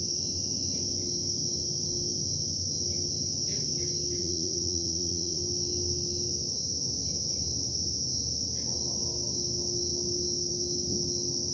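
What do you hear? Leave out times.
Industrial machinery noise.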